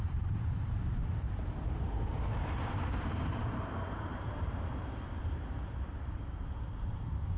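Wind buffeting the microphone, a heavy uneven low rumble, with a broad rush of noise swelling about two and a half seconds in and fading again; a faint thin high whine is heard near the start and near the end.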